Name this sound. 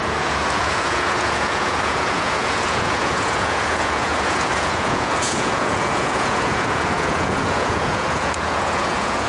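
traffic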